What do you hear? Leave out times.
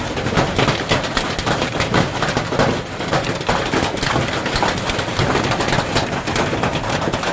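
Hailstorm: large hailstones pelting the ground and nearby surfaces in a dense, continuous clatter of hits.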